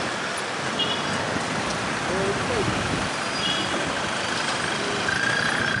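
Steady road traffic noise: the even hiss and rumble of vehicles passing on a city street.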